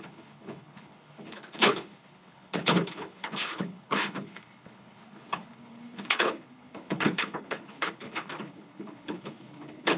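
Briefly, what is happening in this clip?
Hand ratchet wrench clicking in short, irregular runs as it tightens the nuts that hold a tailgate handle.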